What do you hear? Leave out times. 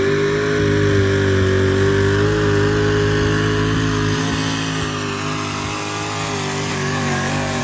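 Modified pulling trucks' engines running at full throttle under load as they drag a weight-transfer sled down a dirt track, with several runs cut together.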